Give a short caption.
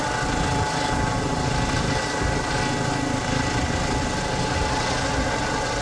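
Air ambulance helicopter climbing overhead after takeoff: a steady turbine whine with several held tones over the rotor noise, loud and unbroken.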